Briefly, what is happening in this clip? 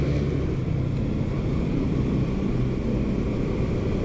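A motorcycle riding in road traffic: its engine runs steadily under heavy road and wind rumble.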